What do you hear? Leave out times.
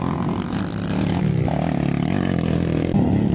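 Sport quad (ATV) engines revving up and down as they race on a dirt track, the pitch rising and falling with each throttle change.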